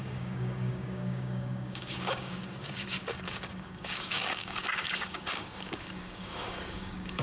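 Paper pages of a thick manga paperback being riffled and turned, a series of short rustles and flicks, over a low steady hum. Two louder knocks come near the end.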